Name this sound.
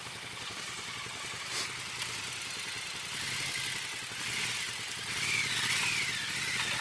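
motorcycle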